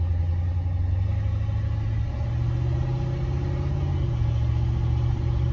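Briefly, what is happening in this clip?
1976 Chevrolet K10 pickup's 350 small-block V8 running as the truck is driven, heard from inside the cab.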